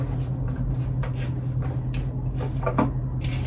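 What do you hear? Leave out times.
Handbag being handled: scattered light clicks and taps.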